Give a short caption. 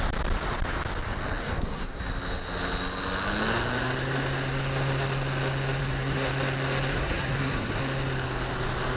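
Electric motor and three-blade propeller of an RC model plane (E-flite Power 10 brushless motor) heard from an onboard camera under heavy wind noise on the microphone.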